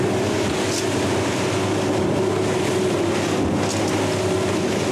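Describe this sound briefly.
Twin outboard motors running steadily at cruising speed, a constant drone, over the rushing water and spray of the boat's wake.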